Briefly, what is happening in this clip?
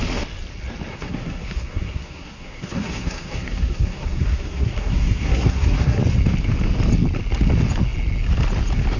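Mountain bike riding fast down a dirt forest singletrack: wind buffeting the action-camera microphone over the knobbly tyres rumbling on the dirt, with frequent knocks and rattles from the bike over roots and bumps.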